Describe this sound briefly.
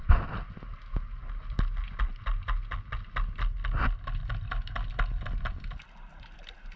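Underwater sound from a diver's camera.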